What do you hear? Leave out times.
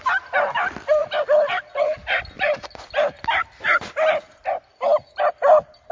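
Seven-month-old beagle pups baying in quick, repeated calls, the way hounds give tongue on a scent trail.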